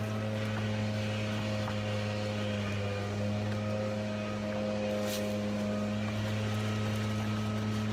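An engine idling with a steady, even hum, and a few light clicks as a spout is handled and fitted onto a plastic gas can.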